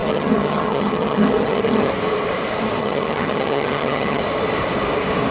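Metro train running, heard from inside the passenger car: a steady rush and rumble of the wheels on the track, with a faint high whine over it and two light knocks about a half and one and a half seconds in.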